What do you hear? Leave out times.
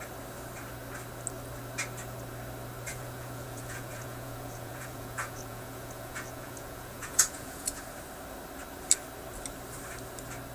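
Small sharp clicks and ticks of metal tools and parts as a radio power switch is handled and reassembled by hand.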